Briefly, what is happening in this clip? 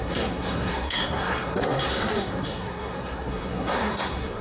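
Eating sounds: chopsticks clicking against the bowl and plate, with chewing and a few slurps of jjajangmyeon noodles.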